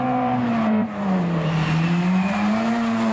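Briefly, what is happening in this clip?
Historic competition car's engine driven hard uphill as it approaches and passes.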